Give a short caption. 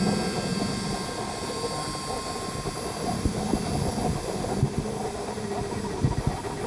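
Muffled underwater sound through a submerged camera in a pool: low rumbling with scattered clicks and knocks. Faint steady whines come from the RC model submarine's electric drive running.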